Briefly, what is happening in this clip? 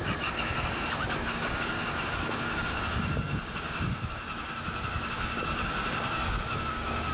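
Traxxas Rustler RC car's electric motor and drivetrain whining steadily, wavering a little in pitch, with its tyres rumbling on a concrete sidewalk.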